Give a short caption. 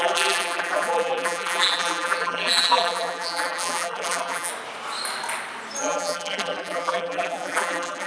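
A table tennis ball being struck back and forth by rubber-faced paddles and bouncing on the table, in rallies broken by short pauses between points.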